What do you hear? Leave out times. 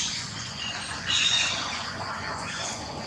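Birds chirping in short high calls over steady outdoor background noise.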